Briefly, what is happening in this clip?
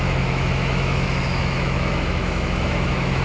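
Automatic cartoning machine running: a steady mechanical hum with a fast, regular beat underneath.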